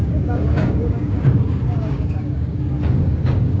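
Indian Railways goods train of BOXNHL open wagons rolling past close by: a loud, steady rumble of wheels on rail with scattered clicks as the wagons go over the track.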